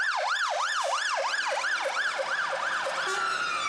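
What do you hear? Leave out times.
Scania fire engine's two-mode siren.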